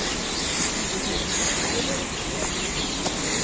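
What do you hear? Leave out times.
Outdoor park ambience: a steady background of distant noise with birds chirping.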